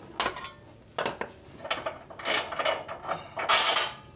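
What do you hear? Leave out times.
Irregular metal clanks, clicks and knocks, some ringing briefly, as a Jeep Wrangler JL's Metalcloak lower control arm and its mounting bolts are worked into the frame brackets.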